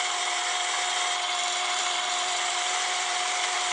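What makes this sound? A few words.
metal lathe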